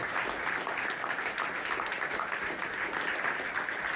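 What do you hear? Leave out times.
An audience applauding, with many hands clapping in a dense, steady round.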